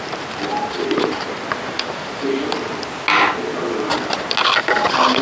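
Light clicks and taps of hard plastic as a figure's display-stand parts are handled, with one sharp click about three seconds in and a quick run of clicks a second later.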